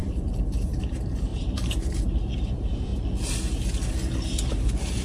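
Steady low rumble inside a parked car's cabin, with the engine running. A few faint small clicks and rustles are heard over it.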